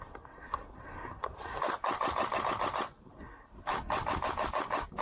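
Airsoft electric gun firing two rapid full-auto bursts: the first about one and a half seconds in and lasting about a second, the second starting about three and a half seconds in and still going at the end, each a fast even run of sharp clicks over a whirring gearbox.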